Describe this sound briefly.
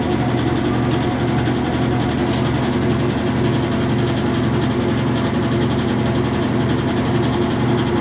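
Whirlpool top-load washing machine in its spin cycle: a steady motor and drum hum.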